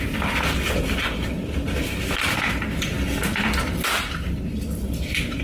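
Cardboard packaging and the desk's hard parts being handled and shifted, with crinkly rustling and scattered sharp clicks and knocks. The loudest knock comes about three and a half seconds in.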